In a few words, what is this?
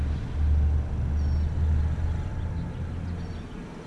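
rumble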